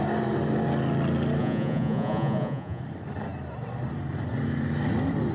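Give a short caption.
Hot Mod dirt-track race cars' engines running hard around the oval.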